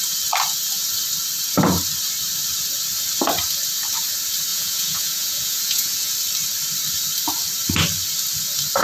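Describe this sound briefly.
Cubed tempe, eggplant and small anchovies sizzling steadily in a wok, with a few scattered light clicks.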